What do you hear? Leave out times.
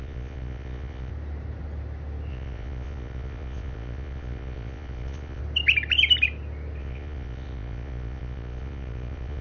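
Caged white-eared bulbul calling.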